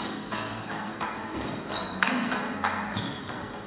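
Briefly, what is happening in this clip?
Table tennis rally.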